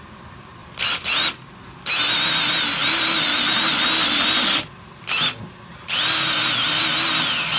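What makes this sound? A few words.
power drill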